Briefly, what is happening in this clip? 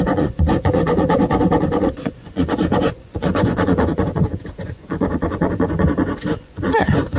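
Pen nib scratching on paper in quick, short hatching strokes, in runs broken by brief pauses.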